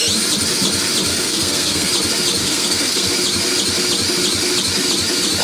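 Cordless drill spinning a Mountfield lawnmower's petrol engine over by its flywheel nut, in place of a broken pull cord. A steady high drill whine over a regular low pulsing as the engine turns over without starting.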